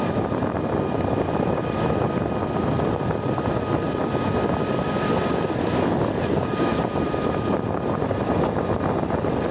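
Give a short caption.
Motorcycle ride: a steady rush of wind over the phone microphone with the motorcycle's engine running underneath, and a faint steady whine.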